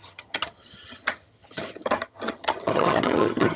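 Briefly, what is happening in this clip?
Handling noises as speaker wire and the metal amplifier case are worked by hand: irregular clicks, taps and rustling.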